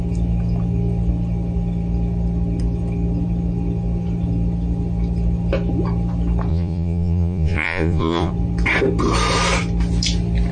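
A steady low hum; then, about seven seconds in, a man takes several sharp, noisy breaths and gasps, pausing mid-chug from a boot of carbonated water.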